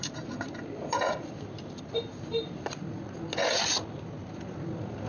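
Metal kitchenware handled on a counter: a stainless steel plate clatters about half a second in, two light clinks ring briefly, then a short, louder scrape comes near three and a half seconds in.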